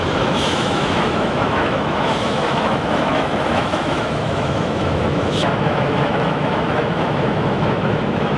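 Soquet steel roller coaster train running along its track, a loud, steady rolling noise, with one short sharp sound about five and a half seconds in.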